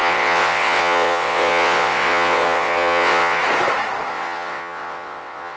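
JR West 681/683-series limited express electric train passing close at speed, its wheels and running gear making a loud, steady rushing rumble on the rails that fades away over the last two seconds.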